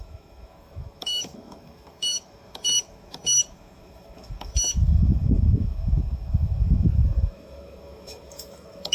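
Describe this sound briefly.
Payment terminal's PIN pad beeping: a quick run of four short beeps and a fifth soon after, like key presses.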